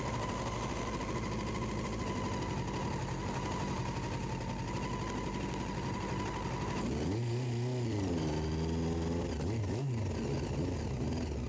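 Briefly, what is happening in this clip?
Vehicle engine running on the move, its pitch falling and rising again and again with speed and gear changes, under heavy wind noise on the phone microphone.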